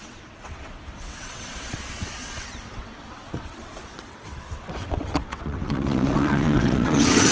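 Small handheld vacuum cleaner: its motor whines up to speed about half a second in and stops a couple of seconds later, then starts again about six and a half seconds in and runs loud and steady while the van's interior is cleaned.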